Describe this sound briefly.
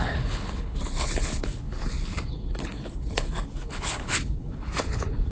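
Paper cards and a cloth handled and lifted out of a cardboard box with a foam insert: light rustling and scraping with scattered small clicks, over a steady low rumble of wind on the microphone.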